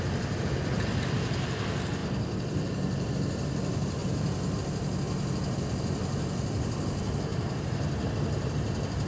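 Truck engine and road noise droning steadily, heard from inside the cab while driving on the highway.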